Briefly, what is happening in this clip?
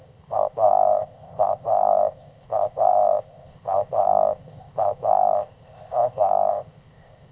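Spotted doves cooing loudly.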